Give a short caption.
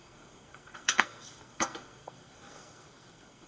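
A few faint, scattered metallic clicks and taps as a small six-millimetre bolt is handled and started by hand into an engine's valve cover.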